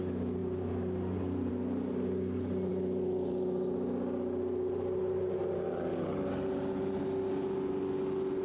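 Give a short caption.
Porsche 911 GT3 RS (992) naturally aspirated flat-six, fitted with a fully straight-piped Soul exhaust, running at low revs as the car rolls off.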